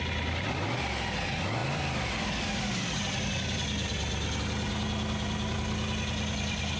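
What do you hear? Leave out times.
A 402 cubic-inch big-block V8 in a hot-rodded 1928 Ford Model A roadster, idling with a deep steady rumble.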